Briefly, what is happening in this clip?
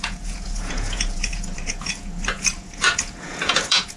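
Metal clicks and taps of an Allen key turning and loosening the mounting bolt of a bicycle's hydraulic disc brake caliper.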